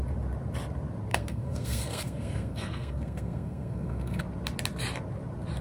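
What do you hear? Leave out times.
Scissors cutting through folded cardstock: irregular snips and crisp paper crackles as the blades work along a drawn line.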